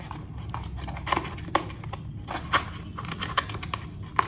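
A small kraft-cardboard box being opened by hand: scattered short scrapes and taps of the card flaps and lid.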